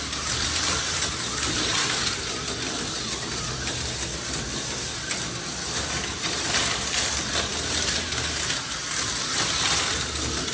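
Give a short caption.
Two TYCO HO-scale slot cars racing around a plastic track: a steady high whirring hiss from their small electric motors and pickup shoes on the rails.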